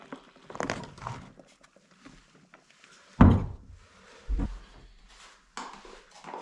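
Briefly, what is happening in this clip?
Scattered knocks and thuds in a small room.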